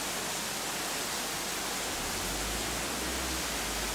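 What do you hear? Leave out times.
Rain falling steadily, a dense even hiss.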